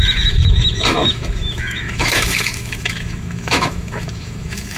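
A few sharp knocks, the loudest about two seconds in, over a low rumble, with a high, thin, slightly wavering note through the first second and a half.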